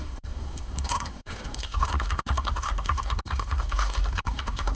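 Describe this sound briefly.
Rapid typing on a computer keyboard.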